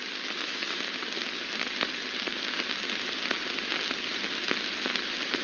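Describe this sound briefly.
Surface noise from a 16mm film print's soundtrack during a silent stretch: a steady, quiet hiss with scattered crackles and pops from dust and wear on the print.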